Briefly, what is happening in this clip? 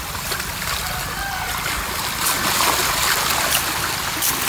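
Steady wash of water on a pebble shore, with a few sharp clicks.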